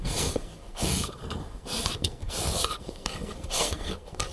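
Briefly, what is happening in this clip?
Close-miked eating.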